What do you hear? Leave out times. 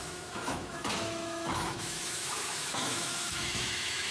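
Plastic plate thermoforming machine with robot stacker running: frequent sharp clacks and knocks from the press and stacker, over a hum that comes and goes and a steady hiss.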